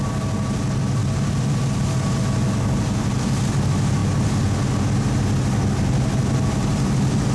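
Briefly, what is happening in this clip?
A passenger ferry's engine running steadily with a low, even drone, mixed with the rush of water churning in the wake behind the boat.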